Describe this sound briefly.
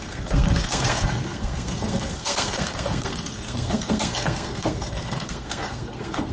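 Protective release paper being peeled back off an adhesive diamond painting canvas and handled.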